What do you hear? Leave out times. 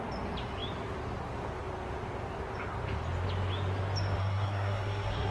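Outdoor parking-lot ambience: small birds chirping in short repeated calls over a steady background wash.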